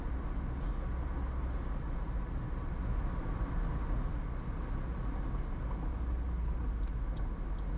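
Steady low rumble of a vehicle driving at road speed, heard from inside the cabin: engine and tyre noise with no change in pace.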